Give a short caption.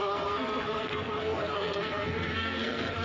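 Traxxas TRX-4 Sport RC crawler's electric motor and geared drivetrain whining as it crawls.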